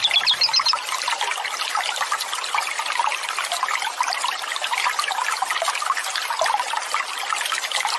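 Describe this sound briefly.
Lovebird giving a long, very rapid chattering trill (ngekek panjang) over a steady sound of running water.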